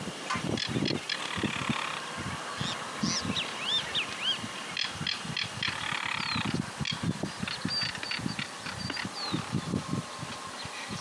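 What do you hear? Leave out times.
Southern crested caracaras calling: harsh, dry, rattling calls in several bouts, with many sharp clicks between them.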